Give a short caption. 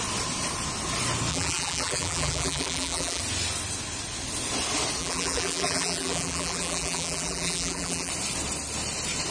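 High-pressure water jet spraying onto a motorcycle's engine and frame: a steady hiss of spray with water spattering off the metal, and a faint steady whine underneath.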